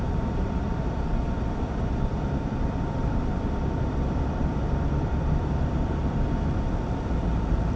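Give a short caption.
A car driving on a snow-covered highway: a steady low rumble of engine and tyre noise, with a thin steady tone above it.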